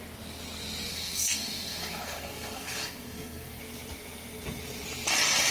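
Aerosol shaving cream can hissing as foam is sprayed out: a faint hiss in the first second or so, then a loud burst of hiss for most of the last second.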